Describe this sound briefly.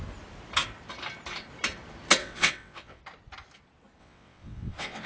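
Irregular sharp metal clinks and knocks, some ringing briefly, from steel being handled on a welded steel frame.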